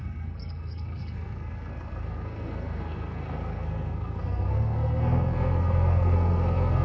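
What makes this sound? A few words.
backhoe loader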